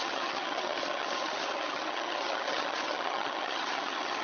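Homemade wood lathe running steadily with a maçaranduba handle spinning on it, while sandpaper is held against the turning wood.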